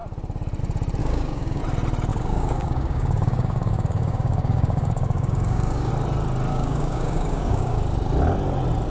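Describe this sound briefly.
Yamaha sport motorcycle engine pulling away from a standstill and accelerating hard through the gears to highway speed, the engine note rising and dropping with each shift. Wind noise builds as the speed climbs.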